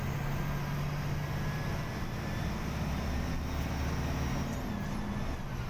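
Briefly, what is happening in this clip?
Daewoo BF106 bus's DE08TIS turbocharged straight-six diesel running under way, heard from inside the cab near the front, with a steady engine drone and road noise.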